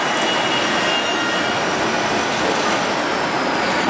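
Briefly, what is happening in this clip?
Steel roller flattening machine running as a sheet of expanded metal mesh passes between its rollers: a steady mechanical noise with faint high squeals.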